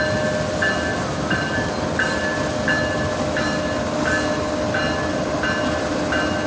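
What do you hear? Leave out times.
Pakistan Railways GEU-40 diesel-electric locomotive rumbling as it draws a passenger train slowly into the station, growing louder as it comes alongside.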